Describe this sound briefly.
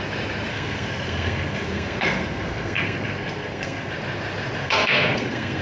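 Snooker balls clicking.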